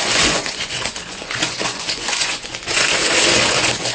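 Clear plastic packaging sleeve crinkling as it is handled and pulled open by hand, an irregular rustling crackle that swells at the start and again about three seconds in.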